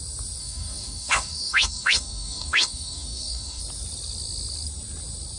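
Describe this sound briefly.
Steady, high-pitched chorus of insects trilling in tall grass.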